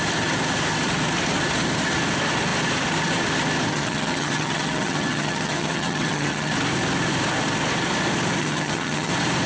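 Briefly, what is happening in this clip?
Pezzolato PTH 1200/820 truck-mounted drum wood chipper, driven by the truck's 480 hp MAN engine, running and chipping branches and trunks fed in by the loader crane.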